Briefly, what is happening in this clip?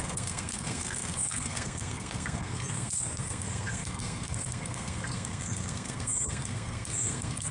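House sparrows pecking and hopping in scattered birdseed on pavement: many small clicks and taps of beaks and seeds.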